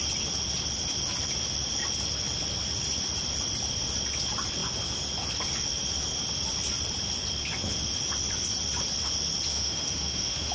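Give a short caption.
Night insects, likely crickets, keeping up a steady high trill, with a faint patter of rain dripping on wet pavement underneath.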